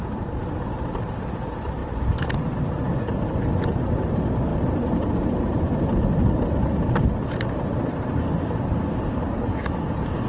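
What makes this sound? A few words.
jet engine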